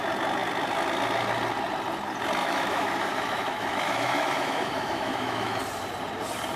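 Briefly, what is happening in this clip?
Diesel engines of 8x8 Tatra trial trucks working under load while crawling over steep, rutted ground.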